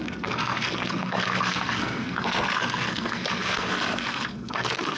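Water splashing and sloshing irregularly as a big hooked ray thrashes at the surface in shallow water.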